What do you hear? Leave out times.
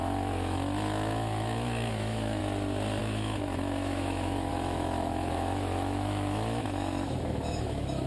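Dirt bike engine heard from on board, running continuously with its pitch rising and falling as the throttle opens and closes along a trail.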